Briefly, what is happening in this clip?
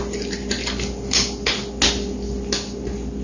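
Hands patting and slapping aftershave splash onto the face and neck: about ten soft, scattered slaps and taps over a quiet room.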